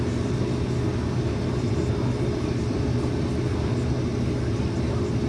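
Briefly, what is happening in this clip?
Case IH 2366 combine harvester running steadily at work, a constant engine drone under a loud high hiss and thin whine.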